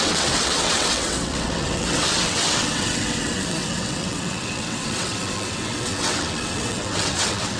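Sand being scooped with a plastic bucket and tipped through a funnel into a woven sack: a gritty rushing pour with scraping and knocking. The strokes come in dense runs at the start, again about two seconds in, and near the end.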